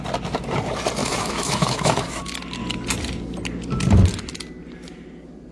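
Hands rummaging through small boxes and paper sachets in a medicine cabinet, with rustling and quick clicks, then one loud knock about three and a half seconds in.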